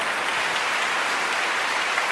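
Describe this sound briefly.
Concert-hall audience applauding.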